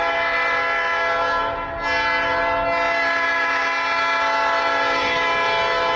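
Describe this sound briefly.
EMD diesel locomotive's air horn sounding a series of long blasts, with one brief blast among them, as the train approaches.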